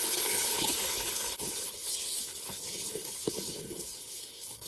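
Besan batter poured into hot oil and fried onions in a clay pot, hissing loudly the instant it hits the oil. The sizzle eases over the next few seconds as a wooden spoon stirs it, with a few light knocks.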